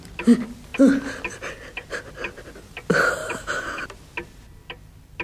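An old woman whimpering and sobbing, with two short falling cries early and a long gasping breath a few seconds in, over a clock ticking about twice a second.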